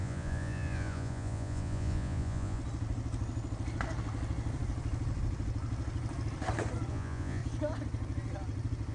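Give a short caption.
Quad bike (ATV) engines running on a dirt track.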